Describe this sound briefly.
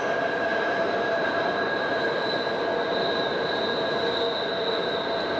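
Wheel squeal from an empty car-transporter freight train's rigid-axle wagons rounding a tight curve, their wheel flanges running up against the outer rail. A loud, continuous screech of several shrill tones at once, the highest ones fading in and out over the rumble of the passing wagons.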